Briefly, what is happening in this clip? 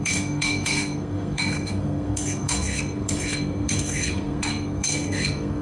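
Metal spoon knocking and scraping against a bowl while chopped peppers are scraped out of it.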